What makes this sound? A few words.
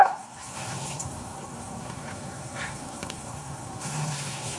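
dog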